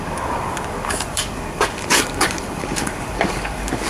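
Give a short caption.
A person moving about and handling a toy pistol.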